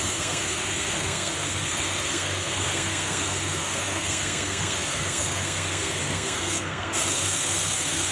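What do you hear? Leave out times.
Steady hiss of compressed air through a gravity-feed paint spray gun as it sprays paint onto a car's fender and bumper, with a low hum underneath.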